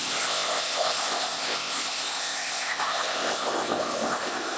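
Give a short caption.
Pressure-washer jet spraying water onto a car's roof, windows and side panels.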